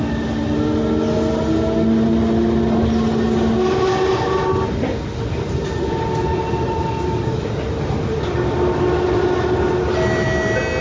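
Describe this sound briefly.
Kawasaki C151 train's traction motors whining as it accelerates away from a station, over a steady rumble of wheels on the track.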